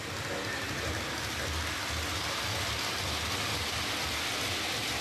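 Model train running along the layout's track: a steady rushing rumble of wheels on rail that rises and falls, over the hall's background noise.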